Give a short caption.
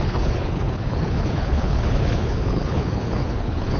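Steady wind noise on the microphone of a camera on a moving scooter, mixed with the scooter's running and road noise.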